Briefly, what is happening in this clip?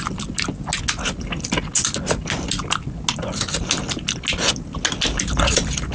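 Close-miked chewing of curried fish and rice eaten by hand.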